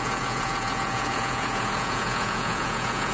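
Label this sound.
tractor engine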